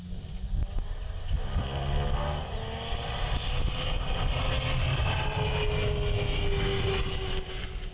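2014 Audi R18 e-tron quattro Le Mans prototype's turbodiesel V6 passing at speed: the engine note builds over several seconds and then drops in pitch as the car goes by. The sound cuts off suddenly near the end.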